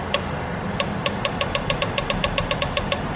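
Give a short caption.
ATM touchscreen beeping with each key press.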